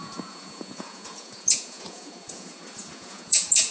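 Squirrel monkey giving short, very high-pitched squeaks: one about two seconds in, then several in quick succession near the end.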